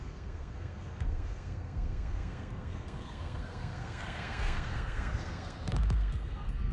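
Jet airliner passing overhead: a deep rumble with a rush that swells and peaks about four and a half seconds in, then a sudden loud boom about five and a half seconds in.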